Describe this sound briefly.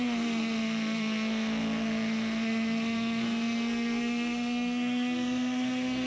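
Honda engine of a Ligier race car on a flying qualifying lap.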